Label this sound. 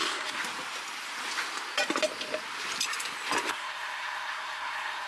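utensils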